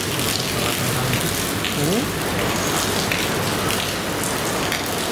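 Heavy rain pouring steadily onto a flooded road and standing water: a dense, even hiss of drops striking the water surface.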